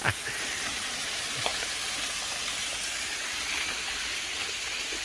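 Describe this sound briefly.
Small waterfall running down a rock face into a pool, a steady, even hiss of falling water.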